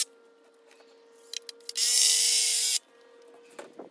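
Cordless drill driving screws down through a cedar rail into a fence post: one run ends just after the start, and a second run of about a second comes near the middle, with a few light clicks between.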